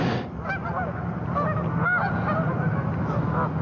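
A flock of geese honking in flight: many short calls, overlapping and irregular, over a low steady background hum.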